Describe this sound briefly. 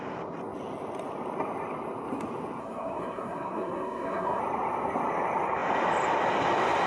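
Transport for Wales Class 150 Sprinter diesel multiple unit approaching and passing beneath.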